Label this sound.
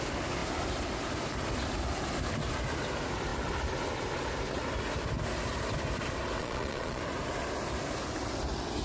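fountain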